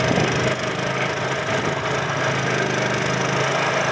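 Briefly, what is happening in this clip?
Small boat's motor running steadily while under way.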